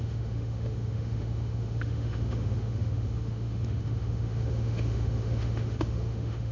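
Steady low hum of room tone, with a few faint small clicks.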